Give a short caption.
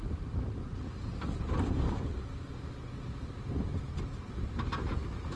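Autocar ACX garbage truck running while its New Way Sidewinder automated side-loader arm lifts a trash cart, dumps it into the hopper, and lowers it back to the curb.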